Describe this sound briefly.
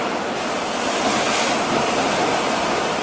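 Steady rushing of water along the hull of a moving ship, mixed with wind.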